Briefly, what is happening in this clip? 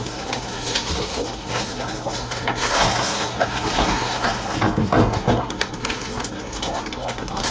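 Gloved hands handling trading cards and unwrapping a sealed card box: a run of small clicks, taps and plastic crinkling, over a low steady hum.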